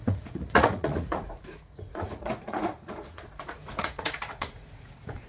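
An empty plastic drink bottle hits a wet wooden deck about half a second in, then crackles and crunches in quick, irregular clicks as a dog grabs it and chews it.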